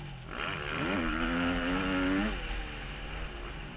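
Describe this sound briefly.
Husqvarna TC 250 four-stroke single-cylinder motocross engine heard from onboard, revving up and dropping back again and again as the rider accelerates, shifts and rolls off through the track, over a steady rush of wind.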